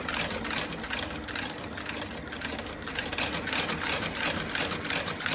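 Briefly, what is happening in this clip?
Industrial sole-stitching machine running steadily, stitching a leather outsole onto a shoe with a rapid, regular clatter.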